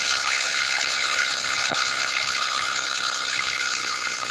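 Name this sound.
impact driver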